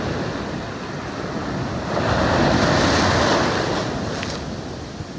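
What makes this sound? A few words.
ocean waves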